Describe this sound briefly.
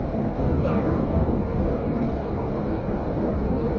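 Steady rumble of an electric commuter train heard from inside the passenger car as it runs along the line.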